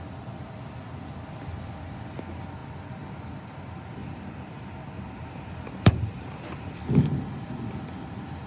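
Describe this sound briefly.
Steady rain falling.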